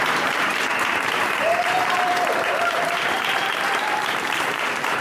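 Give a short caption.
Audience applauding, the clapping slowly tapering off.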